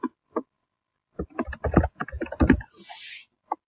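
Computer keyboard being typed on: a few single keystrokes, then a quick run of keystrokes about one and a half seconds in as a word is typed.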